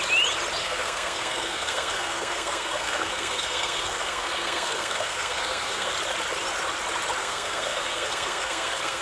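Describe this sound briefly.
Steady rush of running water with birds calling over it.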